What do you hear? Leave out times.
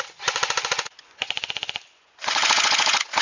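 Airsoft AK-pattern rifle firing on full auto.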